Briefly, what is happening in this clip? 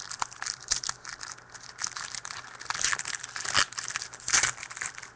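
A 2013 Panini Rookies & Stars trading-card pack wrapper being torn open and crinkled by hand.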